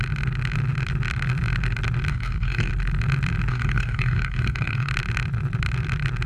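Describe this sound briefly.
Steady rush of wind and road noise over a bicycle-mounted action camera riding at speed.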